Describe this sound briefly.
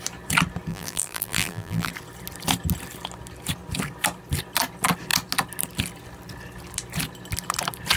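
Soft, glossy slime being squeezed, folded and poked by hand, giving off irregular sharp clicks and pops, often in quick clusters of several.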